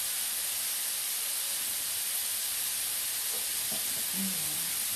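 Chips sizzling steadily in coconut oil in a frying pan, left to crisp up.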